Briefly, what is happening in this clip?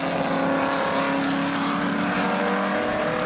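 Historic racing car engines at full throttle accelerating up the track, several cars one after another, their revs climbing and dropping back again and again as they change gear.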